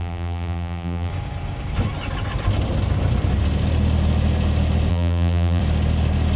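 An engine running steadily, then a click about one and a half seconds in, after which a second engine starts up and settles within a second into a louder, steady low drone. The source is a truck's diesel engine or the diesel refrigeration unit of its loaded trailer.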